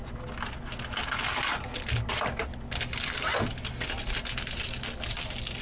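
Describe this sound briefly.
Foil wrapper of a Panini Origins football card pack being torn open and crinkled, with sharp clicks and rustles from handling the box and cards.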